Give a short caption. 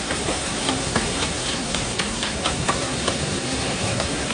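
Steady rushing noise of a waterfall.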